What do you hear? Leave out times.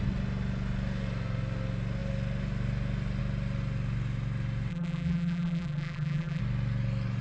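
Bad Boy zero-turn mower's engine running steadily as the mower drives along, towing a spot sprayer on its trailer cart.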